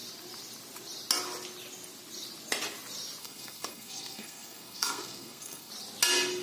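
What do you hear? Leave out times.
Cabbage manchurian balls deep-frying in a kadhai of oil on low heat, with a steady sizzle.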